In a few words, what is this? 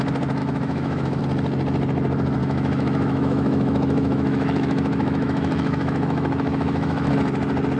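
drone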